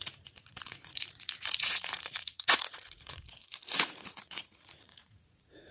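Foil wrapper of a Topps Chrome trading-card pack being torn open by hand and crinkled, a dense run of crackles lasting about five seconds, loudest around two seconds in.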